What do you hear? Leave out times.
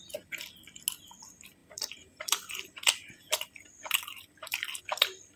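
A person chewing and biting into a sausage-and-cheese burrito close to the microphone: faint, irregular mouth clicks throughout.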